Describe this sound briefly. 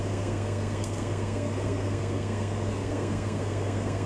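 Steady low mechanical hum of a running kitchen appliance or fan.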